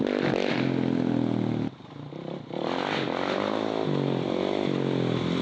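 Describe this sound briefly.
Used dirt bike being kick-started: a few clattering knocks of the kickstarter.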